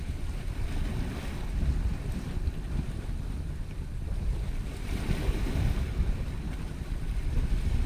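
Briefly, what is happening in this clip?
Wind buffeting the microphone over small sea waves washing against rocks.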